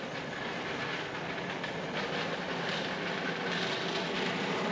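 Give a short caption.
Small hard wheels of an electric XL Crazy Cart rolling and sliding on rough asphalt as it is driven and drifted.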